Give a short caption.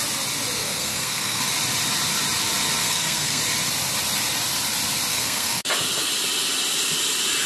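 Electric motor and V-belt drive of a sawmill band saw running, a loud, steady rushing noise.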